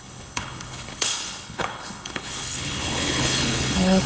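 A person going out through a patio door: four sharp knocks about half a second apart, the loudest a little over a second in, then a hiss that grows louder over the last second or so.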